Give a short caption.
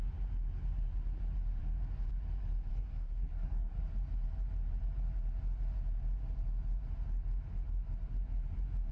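Steady, loud low rumble of a small boat's engine running under way, with the hiss of wind and water over it.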